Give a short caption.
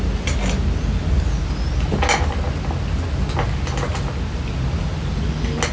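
Cat eating from a stainless-steel food bowl: irregular small clicks and clinks against the bowl.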